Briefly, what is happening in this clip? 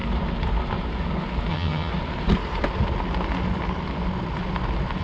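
Wind buffeting the microphone and fat tyres rumbling over a dirt trail while riding an electric fat-tire bike, with a faint steady whine underneath.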